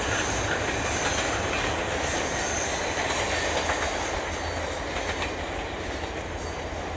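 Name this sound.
passenger train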